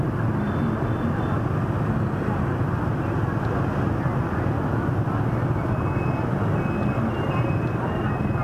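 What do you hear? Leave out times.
Dense scooter and motorbike traffic at rush hour: a steady din of many small engines.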